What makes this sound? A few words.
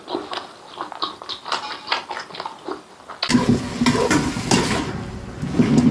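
frying food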